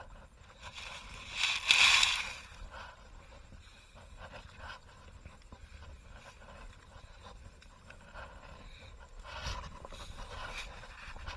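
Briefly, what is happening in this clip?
A sit-on-top kayak being paddled on a slow river: soft paddle strokes and water noise.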